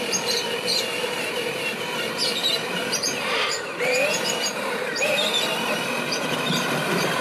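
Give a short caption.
Electric drive motor and gearbox of a child's battery-powered ride-on toy FJ Cruiser whining steadily as it drives over grass.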